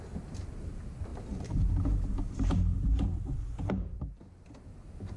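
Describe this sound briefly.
Knocks, clunks and scraping as a Sea-Doo 787 engine hanging on a rope is shifted by hand inside the fibreglass hull, over a low rumble.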